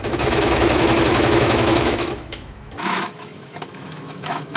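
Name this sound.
sewing machine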